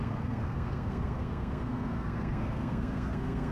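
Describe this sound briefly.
A vehicle travelling on a road: a steady engine and road rumble that holds even throughout.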